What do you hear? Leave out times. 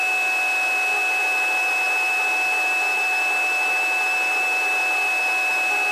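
Steady cabin noise of a small training helicopter in flight, heard through the headset intercom: a constant high whine over an even hiss.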